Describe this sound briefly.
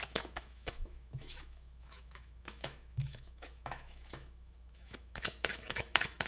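A deck of cards being shuffled by hand.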